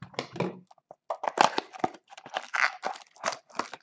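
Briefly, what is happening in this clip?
A shrink-wrapped box of trading cards being opened and handled with gloved hands: plastic wrap crinkling and tearing, with cardboard rustling and tapping in irregular bursts.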